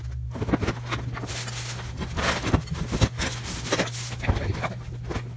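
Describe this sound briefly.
Gloved hands working on a microwave's door panel and ceramic fiber insulation.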